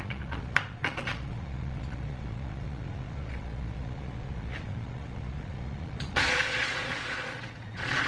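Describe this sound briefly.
Milwaukee M12 cordless ratchet running a bolt tight on an electric scooter's rear swingarm, in two spells.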